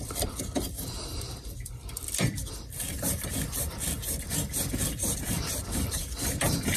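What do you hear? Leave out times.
Mini tubing cutter turned by hand around a corroded copper water pipe, its wheel scoring through the copper with a dense run of small clicks and scraping.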